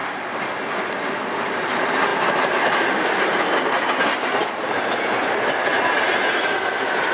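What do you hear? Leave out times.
Steam locomotive L-3653, a Soviet L-class 2-10-0, passing with its passenger coaches, wheels clattering over the rail joints.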